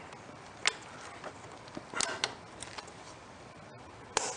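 A few faint, scattered plastic clicks and taps from gloved fingers working the locking tab of an ignition coil's electrical connector, with a sharper click near the end.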